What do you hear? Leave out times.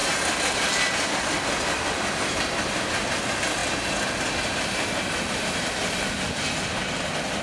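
Freight train of tank cars and covered hopper cars rolling past on steel wheels, with wind on the microphone.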